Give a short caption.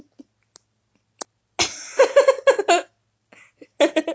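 A person laughing in quick 'ha ha ha' pulses.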